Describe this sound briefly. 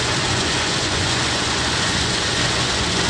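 Heavy rain beating on a small car's roof and windscreen, heard from inside the cabin as a steady hiss, over the low steady hum of the Suzuki Alto 800's three-cylinder engine and tyres on the wet road.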